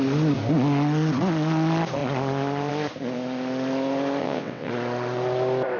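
Porsche 911 race car's flat-six engine accelerating hard out of a hairpin, its pitch climbing steeply and dropping back at each of several quick upshifts.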